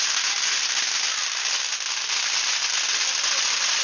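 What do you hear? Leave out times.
A Judas' belt, a long string of small firecrackers, going off in a rapid, unbroken crackle of bangs.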